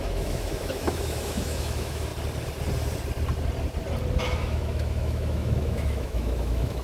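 Tourist road train's engine running with a low, steady hum as it rolls slowly along the street.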